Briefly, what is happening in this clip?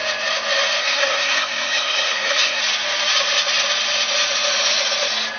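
Bandsaw cutting wood: the blade's rasping cut runs in several long passes that stop and start again as pieces are fed through, over the steady hum of the saw's motor.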